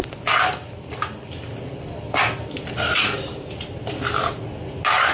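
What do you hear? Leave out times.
A spoon stirring cooked white peas into sizzling onion-tomato masala in a kadhai.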